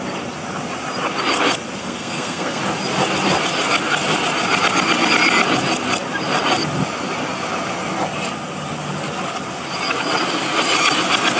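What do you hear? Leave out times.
Building-demolition noise played backwards: heavy machinery and falling debris as a dense, noisy rumble.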